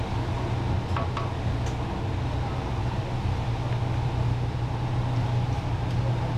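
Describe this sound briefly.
Steady low hum of a street-food stall's cooking area.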